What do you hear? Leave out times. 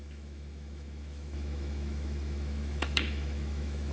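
Snooker balls clicking as shots are played: about five sharp clicks of cue tip and ball striking ball, the last a quick double click, over a low steady hum.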